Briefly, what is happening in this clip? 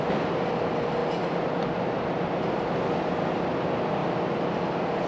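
Steady, loud mechanical drone with hiss, unchanging throughout, carrying a faint constant hum.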